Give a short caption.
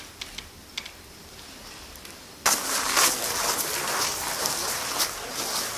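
A few sharp, isolated knocks.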